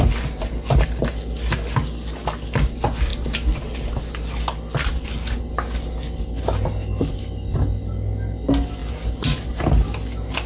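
Gloved hands working raw chicken pieces through a wet spice marinade in a stainless steel bowl: irregular wet squelches, glove rustles and light knocks against the bowl, with two sharper knocks near the end.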